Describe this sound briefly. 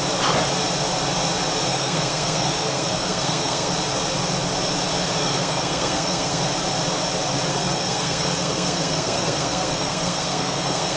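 Steady, loud rushing hiss of a kitchen appliance running while food cooks on low heat.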